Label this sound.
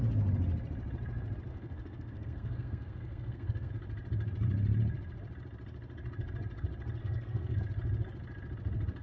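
ATV engine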